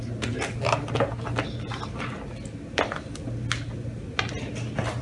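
Irregular small clicks and taps from handling a Kinder Surprise egg: the plastic toy capsule and bits of broken chocolate shell knocking against each other and the wooden tabletop, over a steady low hum.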